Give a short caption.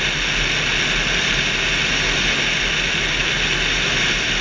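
Steady rush of airflow past a wing-mounted camera on a motorglider in flight, with a steady drone underneath, unchanging throughout.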